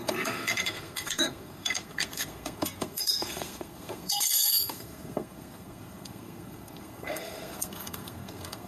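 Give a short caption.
Steel hand tools and a threaded bearing-installer tool clinking against each other and the compressor pulley hub as they are handled and taken off the shaft.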